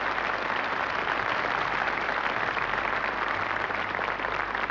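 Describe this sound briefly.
Large audience applauding in a concert hall.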